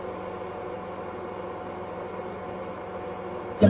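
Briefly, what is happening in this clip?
Ghost Gunner desktop CNC mill humming steadily.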